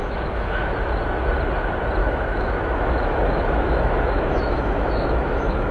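Boeing 747 jet engines running during the landing rollout just after touchdown: a steady rushing roar with a deep rumble and a faint steady whine.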